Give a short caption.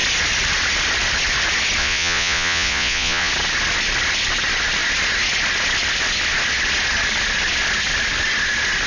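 Steady rushing hiss of wind and a snowmobile running at speed, as picked up by a camera mounted on the moving sled. It holds an even level throughout, with a constant high whine and a low rumble under the hiss.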